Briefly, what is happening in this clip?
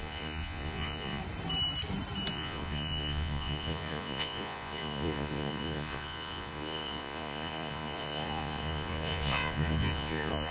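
A reversing alarm beeping: one high beep repeating at an even pace the whole way through, over a low rumble and background noise.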